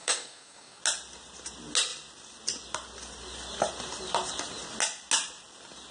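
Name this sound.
plastic toy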